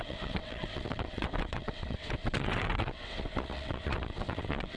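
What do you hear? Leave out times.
Ride noise from a moving train, heard with wind buffeting the microphone: a constant low rumble with irregular rattling and clatter, and a faint steady hum under it.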